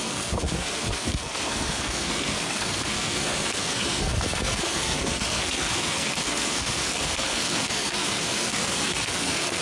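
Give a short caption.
Heavy rain pouring down in a violent storm, with gusty low rumbles of wind on the microphone.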